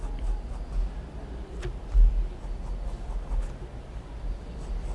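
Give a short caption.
Graphite pencil sketching on sketchbook paper, a faint scratchy rubbing of strokes, with a couple of dull low bumps on the table carried to the desk microphone.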